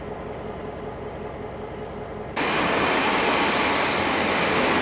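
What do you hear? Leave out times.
A diesel multiple-unit train passing close by on the adjacent track.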